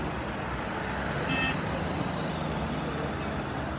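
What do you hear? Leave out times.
Steady low rumble of vehicles and road traffic.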